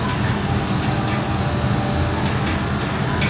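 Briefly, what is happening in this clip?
Corded electric pet clippers running steadily as they shave through a long-haired dog's coat: a constant buzz with a thin high whine over it.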